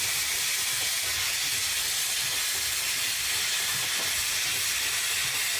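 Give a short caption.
Steady loud hiss of steam escaping from a Wallis & Steevens steam engine with its boiler in steam for a steam test.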